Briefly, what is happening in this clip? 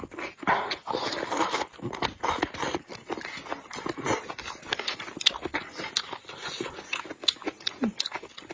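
People slurping and chewing wide noodles from cups of spicy broth. Many small mouth smacks run throughout.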